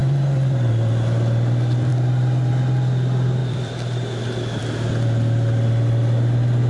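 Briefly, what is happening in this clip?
Vehicle engine running steadily while on the move. Its pitch rises slightly.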